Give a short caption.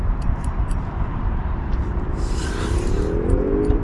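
A spinning reel under heavy load from a hooked fish: scattered clicks of the front drag being adjusted and short bursts of reel and line noise as the line is wound and pulled, over a steady wind rumble on the microphone.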